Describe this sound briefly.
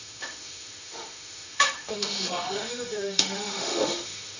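Dal frying in a steel wok, stirred with a metal slotted spoon: a steady sizzle with sharp knocks of metal on the pan.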